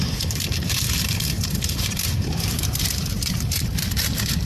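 Plastic bags and wrappers crinkling and rustling in quick, irregular crackles as someone rummages through a bag.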